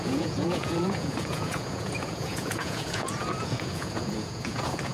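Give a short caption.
A steady, high-pitched insect chorus drones on, with scattered sharp clicks and a few short, faint chirping calls over it.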